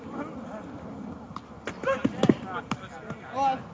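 Foam-padded boffer weapons striking shields and bodies in a melee: a handful of sharp hits between about one and a half and three seconds in, the loudest near two and a half seconds, with distant players' shouts.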